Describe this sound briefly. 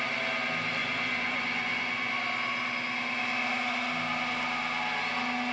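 Live rock band's instruments holding a steady, unrhythmic drone through the arena PA.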